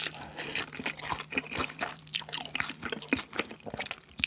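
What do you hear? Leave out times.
Close-up crunching and chewing of BHC Bburinkle fried chicken: the seasoned crispy coating breaks under the teeth in many sharp crunches.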